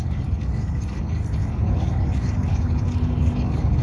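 Thin stream of used engine oil trickling and dripping from a Yamaha XVZ1300's drain-plug hole into a plastic drain pan as the sump drains, over a steady low rumble.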